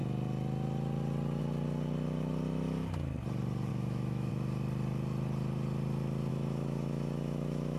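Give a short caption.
Triumph Speed Twin's parallel-twin engine accelerating through the gears.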